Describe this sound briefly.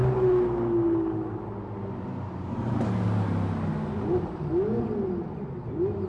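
Sports cars driving past at close range on a paved street.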